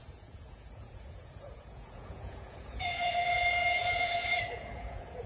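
Diesel train's horn sounding one steady blast about two and a half seconds in, lasting under two seconds, over low wind rumble.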